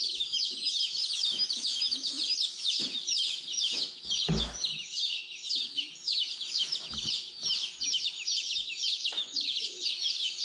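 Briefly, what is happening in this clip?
A brood of young chicks peeping constantly, many high chirps overlapping into a continuous chatter.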